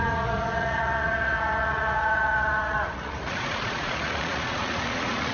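A fire engine's air horn held in one long, loud chord that sinks slightly in pitch and drops away about three seconds in. It is followed by the rushing noise of the truck and traffic going past.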